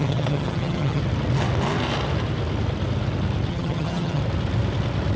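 Several demolition derby cars' engines running together in a loud, steady, low rumble, with one engine revving briefly about two seconds in.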